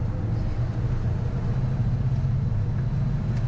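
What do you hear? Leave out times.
Volkswagen Golf engine and tyre noise inside the cabin at track speed: a loud, continuous drone whose engine note shifts up and down as the car is driven through the lap.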